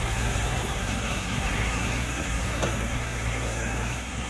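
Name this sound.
diesel engine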